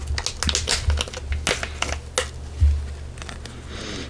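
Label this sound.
plastic bag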